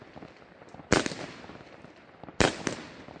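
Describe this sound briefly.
Pinto 'Sydney' compound firework battery (25–30 mm calibre shots) firing.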